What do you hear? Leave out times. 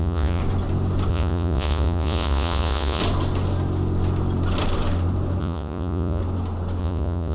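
Irisbus Citelis 12 city bus engine idling at a stop: a steady low drone.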